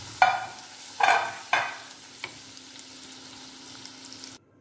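Masala-coated green chilies sizzling in warm mustard oil in a metal kadai as they are stirred with a wooden spatula, with three louder bursts in the first two seconds. The sizzle stops abruptly near the end.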